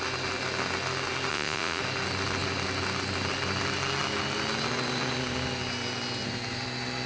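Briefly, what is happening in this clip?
Quadcopter's electric motors and propellers whining in flight, heard close from the onboard camera, several tones rising and falling together with the throttle.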